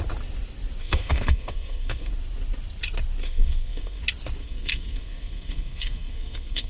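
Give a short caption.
Close-up eating sounds of a green salad.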